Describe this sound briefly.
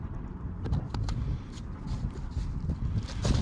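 Wind buffeting the microphone, with water lapping at the shore rocks.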